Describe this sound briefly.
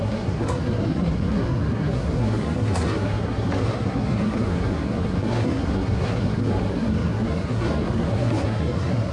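LHB passenger coach running over a steel truss railway bridge: a steady rumble of wheels on rail, with pairs of clacks as the bogies cross rail joints.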